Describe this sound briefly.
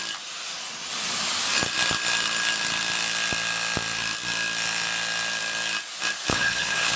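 TOTAL TH115326 1500 W SDS-plus rotary hammer in chisel mode, its chisel bit hammering into a lump of stone with a rapid, steady buzz of blows. It lets off briefly several times.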